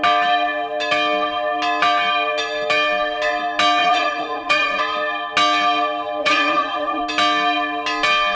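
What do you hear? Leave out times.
Church bells swinging and ringing together, heard up close in the belfry: a steady run of overlapping strokes over a sustained hum of ringing tones.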